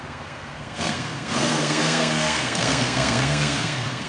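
Motorcycle engine idling, then revved hard about a second in as the bike pulls away. The engine note rises, dips briefly and climbs again.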